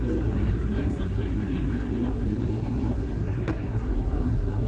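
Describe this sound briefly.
Car cabin noise while driving: steady low road and engine rumble.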